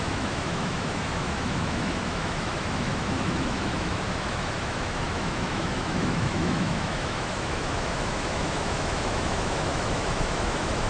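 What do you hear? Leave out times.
Strong wind.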